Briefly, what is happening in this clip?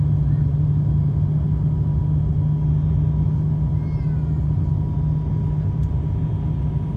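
Steady cabin drone of an ATR turboprop airliner's engines and propellers during descent on approach to landing, heard from inside the passenger cabin: a deep, even hum with a faint steady high tone above it.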